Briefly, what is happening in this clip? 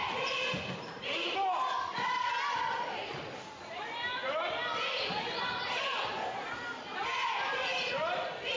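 Basketball game in a large gym: a basketball bouncing on the hardwood floor amid spectators' and players' voices calling and shouting, all echoing in the hall.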